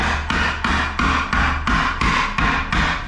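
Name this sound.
hammer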